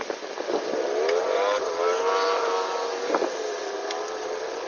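A motor drones steadily in the background, its pitch wavering slightly up and down, with a few sharp clicks near the start and about three seconds in.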